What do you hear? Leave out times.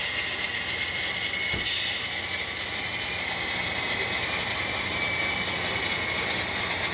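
HO-scale model diesel locomotives and freight cars running along the track, making a steady mechanical whirring and rattling from wheels and gear drives.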